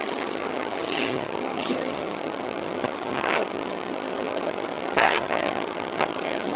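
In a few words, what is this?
river water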